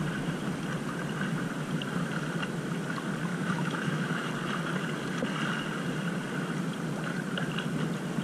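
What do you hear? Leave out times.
Shallow sea water lapping and sloshing close by, a steady wash with a few faint clicks.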